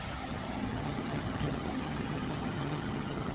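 Engines running steadily as a Ford Endeavour SUV moves through deep, watery mud next to a John Deere tractor, with a short knock at the very start.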